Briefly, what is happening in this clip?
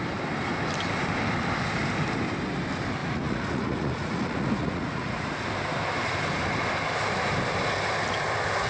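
Diesel engine of a Versatile 290 tractor running steadily under load as it pulls a disk through corn stalks.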